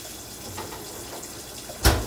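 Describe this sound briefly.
Kitchen tap running steadily.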